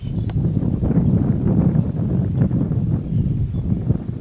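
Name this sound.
outdoor ambience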